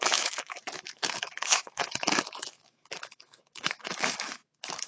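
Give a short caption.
Foil wrapper of a trading card pack being torn open and crinkled by hand.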